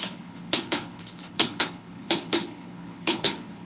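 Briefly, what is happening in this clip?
Ratchet torque wrench clicking and steel tools knocking on steel as the bolts of pendulum-jaw adapter plates are run down on a machine vise.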